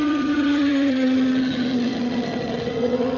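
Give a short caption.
2007 Yamaha R6 race bike's inline-four engine at high revs, heard from on board, its note climbing and falling as the bike accelerates and slows.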